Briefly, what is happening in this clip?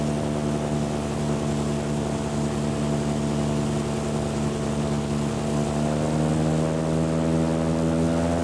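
Titan Tornado II light aircraft's engine and propeller heard from inside the cockpit, holding a steady drone.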